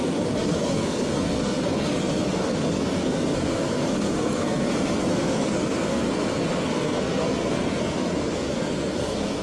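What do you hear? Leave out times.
Steady roar of ocean surf breaking on a sandy beach.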